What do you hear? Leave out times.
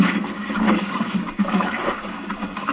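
Irregular knocking and clattering from oyster tonging off a small boat: wooden tong handles and catch knocking against the boat.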